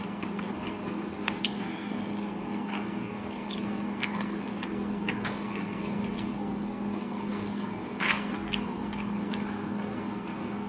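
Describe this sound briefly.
Close-miked chewing and wet mouth sounds of a person eating fried rice and beef and broccoli, with many short sharp clicks. A steady low hum runs underneath.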